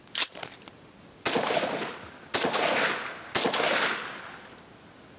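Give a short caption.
Robinson Armament XCR 5.56 mm rifle fired one shot at a time with M193 ammunition straight out of a covering of sand, each shot sharp and echoing.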